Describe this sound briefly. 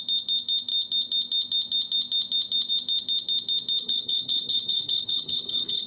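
Gas leakage detector's alarm siren sounding.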